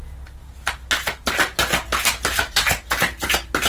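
A tarot deck being shuffled by hand, cards dropped from one hand into the other: a quick run of soft card slaps, about five a second, starting about a second in.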